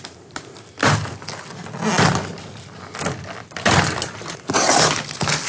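Plastic stretch wrap, tape and cardboard corner guards being torn and pulled off a glass door panel: four noisy bursts of ripping about a second apart, the last the longest.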